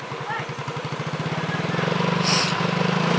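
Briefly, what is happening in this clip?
A motorcycle engine running.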